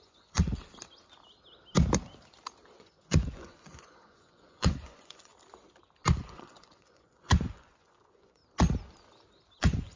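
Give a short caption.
Tuatahi axe chopping into a round of wood.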